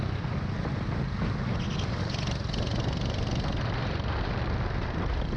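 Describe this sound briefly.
Racing go-kart's engine running continuously at speed, heard from a camera mounted on the kart, with a heavy, steady low rumble of engine and wind noise.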